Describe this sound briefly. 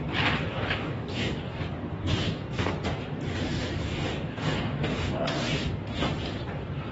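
Rustling of fresh mint stems and leaves being handled and dropped into a plastic basket: a string of short, soft rustles and crackles.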